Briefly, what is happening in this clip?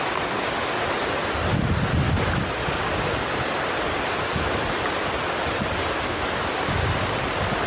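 A steady, even outdoor rushing noise with no voice over it.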